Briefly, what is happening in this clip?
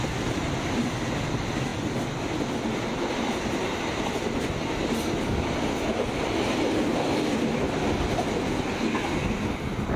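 CC206 diesel-electric locomotive hauling stainless-steel passenger coaches approaches and runs through the station at speed.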